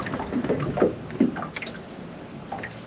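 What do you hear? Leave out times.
Water lapping and sloshing against a small boat's hull, with scattered light knocks and clicks from handling gear in the boat.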